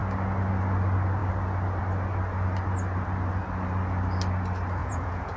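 Steady low hum and rushing background noise, with a few short, high bird chirps about two and a half and four and a half seconds in.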